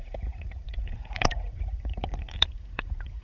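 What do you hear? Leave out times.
Water sloshing and splashing against a camera held at the waterline as it dips under the surface and back up, with many sharp knocks and clicks over a steady low rumble.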